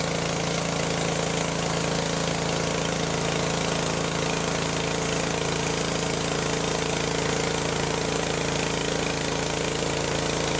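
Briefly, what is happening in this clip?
Homemade bandsaw sawmill's small engine running steadily under load while the band blade cuts through a log.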